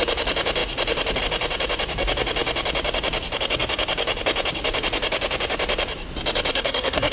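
Choppy static hiss from a ghost-hunting device, pulsing about eight times a second, with a brief dip about two-thirds of the way in.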